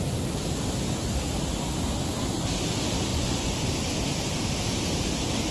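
Steady rushing of the Urlătoarea Mare mountain stream and waterfall, a dense, even water noise.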